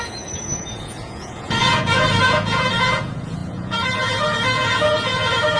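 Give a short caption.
Truck horn blaring.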